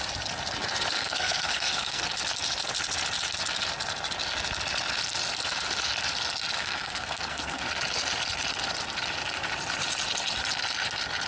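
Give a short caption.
Pieces of pork browning in hot oil and butter in a cocotte, sizzling steadily with scattered crackles; the sizzle starts abruptly.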